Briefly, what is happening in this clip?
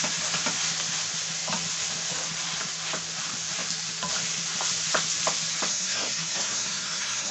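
Wooden spatula stirring and mashing boiled potatoes in hot oil in a kadhai.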